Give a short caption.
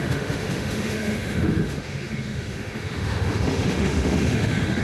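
A long freight train rolling past at speed.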